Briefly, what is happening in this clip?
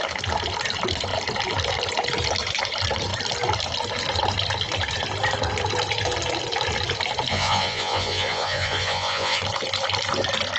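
Water from a wall tap pouring steadily into a plastic bucket, splashing into the water already in it.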